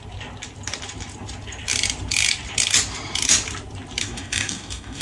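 Hand screwdriver turning a terminal screw down on a Hive thermostat receiver's plastic wiring backplate, clamping the neutral wire: faint, irregular clicks and scratches of the blade in the screw head, with a few sharper clicks about two thirds of the way through.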